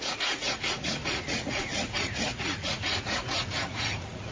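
Quick scraping strokes on a horse's hind hoof, held up off the ground, about five strokes a second. The scraping stops about four seconds in.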